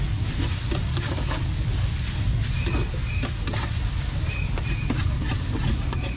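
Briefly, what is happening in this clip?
Food sizzling as it fries in a pan, with metal utensils scraping and clicking against it many times, over a steady low rumble.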